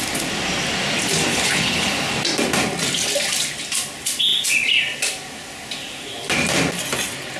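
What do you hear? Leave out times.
Cooking at a noodle stall: hot water sloshing and splashing around a noodle strainer, with steel pots, pans and utensils clinking.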